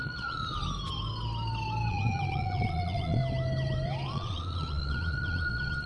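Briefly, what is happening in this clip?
Emergency-vehicle siren sounds.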